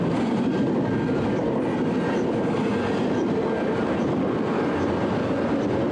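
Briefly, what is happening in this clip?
Double-stack container well cars of a long freight train rolling past: a steady rumble of steel wheels on rail, with scattered clacks as the wheels cross rail joints.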